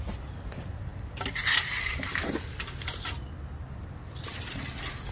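Handling noise: rubbing and scraping as a tape measure and lumber are handled, in two stretches of a second or two each, with a light click near the start.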